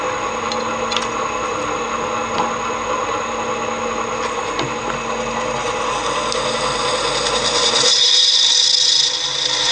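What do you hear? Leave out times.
Drill press running with a steady motor hum while a small twist drill cuts through a clamped metal bar.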